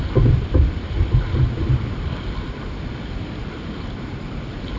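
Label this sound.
wind and water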